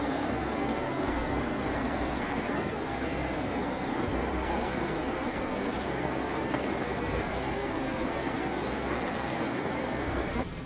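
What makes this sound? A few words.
hail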